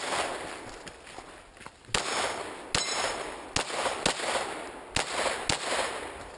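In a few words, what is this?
pistol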